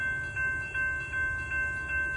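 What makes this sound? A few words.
crossing bell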